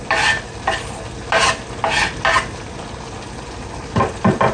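A wooden spatula scrapes and stirs chicken curry with tomatoes in a clay pot. There are about five strokes in the first two and a half seconds and a few lighter knocks near the end, over the faint sizzle of the curry cooking.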